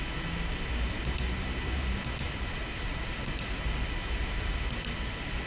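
Computer mouse clicking five times, each click a quick pair of sharp ticks, roughly a second apart, over a faint steady hum.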